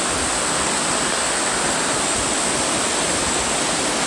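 Steady rushing of water from a rain-swollen creek flowing fast under a railway bridge.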